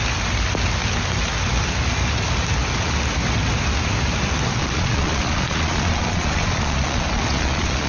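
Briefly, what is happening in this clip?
Steady rain falling on garden plants and into the water of a stone birdbath, an even hiss with a few louder single drops.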